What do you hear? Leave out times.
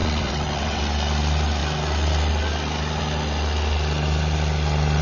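Two diesel tractors, a John Deere 5050D and a Mahindra Arjun 555, running hard at full load as they pull against each other in a tractor tug-of-war, a steady low engine drone.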